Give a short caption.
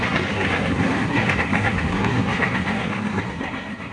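Passenger train hauled by a diesel locomotive passing at speed.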